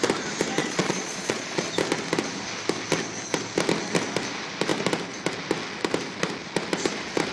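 Fireworks display: a rapid, dense barrage of aerial shells bursting, several sharp bangs a second over a continuous crackling rumble.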